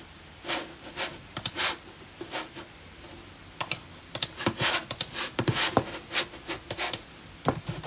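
Typing on a computer keyboard off-mic: irregular clusters of key clicks and taps, busiest in the second half.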